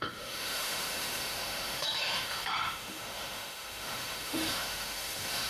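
Potatoes and cauliflower cooking in a steel pan with a steady hiss while a wooden spoon stirs them, scraping and knocking against the pan, loudest twice about two seconds in.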